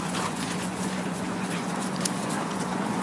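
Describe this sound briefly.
Several dogs sniffing and walking about on dirt and gravel: scattered small clicks and scuffs, over a steady low hum.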